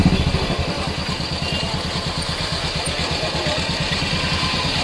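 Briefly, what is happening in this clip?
Motorcycle engine running at low revs, its exhaust pulsing in a quick even beat.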